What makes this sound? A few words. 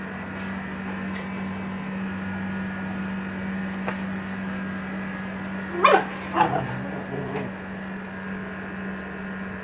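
dog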